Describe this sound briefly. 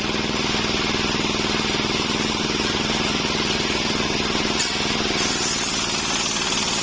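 Large bench-mounted circular saw running and ripping waru (sea hibiscus) planks lengthwise, a steady machine hum under a harsh cutting noise.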